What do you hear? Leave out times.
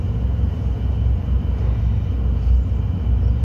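Small electric motor driving a Miracle Bricks model's plastic toy gears, a continuous rumbling whir with a faint steady high whine and a few brief clicks.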